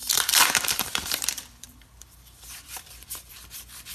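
A foil trading-card pack wrapper crinkling and tearing open, loud for about the first second and a half, then only faint rustles and ticks as the cards are handled.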